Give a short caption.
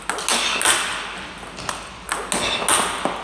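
Table tennis multiball backhand drill.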